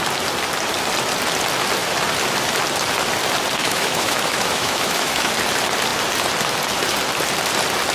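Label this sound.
rain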